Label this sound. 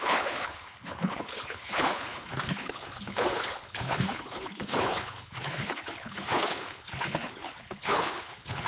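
water splash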